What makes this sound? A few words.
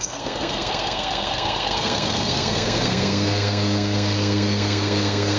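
lawn mower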